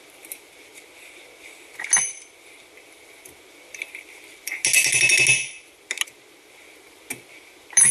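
Metal hand tools and wheel hardware clinking: a ringing metallic clink about one and a half seconds in, a rapid run of clicks for just under a second around the middle, a couple of light taps, and another ringing clink near the end.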